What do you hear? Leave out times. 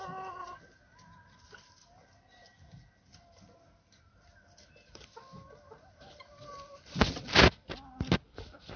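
Chickens clucking softly and intermittently.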